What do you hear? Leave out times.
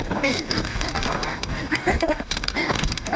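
Mountain bike rolling down a dirt forest trail: steady tyre and wind rumble on the camera with frequent clicks and rattles from the bike over the ground, and a few short wordless vocal sounds from the riders.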